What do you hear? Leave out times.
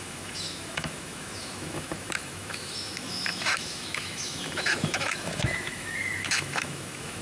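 Outdoor ambience.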